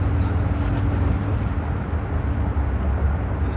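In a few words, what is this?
rumble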